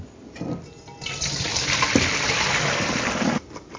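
Hot blanching water and shredded cabbage poured from a large bowl into a metal colander in the sink: a rush of splashing water lasting about two seconds that cuts off suddenly, after a couple of light knocks near the start.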